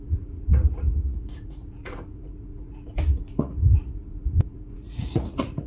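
Silicone spatula scraping and folding thick cake batter in a stainless steel bowl, with scattered light clicks and knocks of utensils against the metal bowl, one sharp click near the end, over a faint steady hum.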